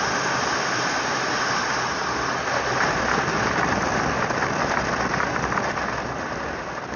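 Wind rush and road noise on a moving motorcycle, a steady hiss that dies down near the end.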